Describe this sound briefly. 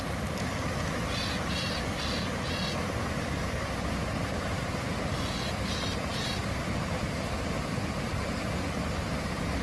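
Steady outdoor background noise with two runs of short high chirps.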